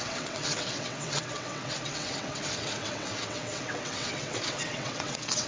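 Pencil scratching across a sheet of paper as it draws, in short, irregular strokes.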